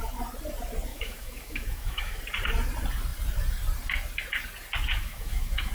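Computer mouse buttons and keyboard keys clicking: scattered sharp ticks, sometimes two or three close together, over a steady low hum.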